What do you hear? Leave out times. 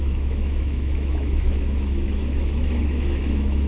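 Steady low drone of a motorboat engine out on the sea.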